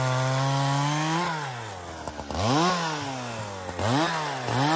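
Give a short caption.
Husqvarna 365 X-Torq two-stroke chainsaw cutting through a beech log under load, running at a steady high pitch.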